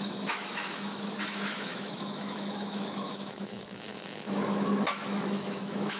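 Manual stick (shielded metal arc) welding: the arc crackles and sizzles as tack welds are laid on a steel flat-bar frame, with a steady low hum underneath and a few sharp clicks.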